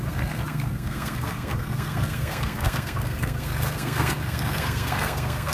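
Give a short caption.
Shallow seawater lapping and rippling over a sandy shore at the tide's edge, with a steady low rumble underneath.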